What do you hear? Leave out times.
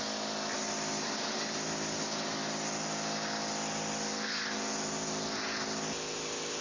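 Pressure washer spraying a jet of water onto a minivan's paint and glass.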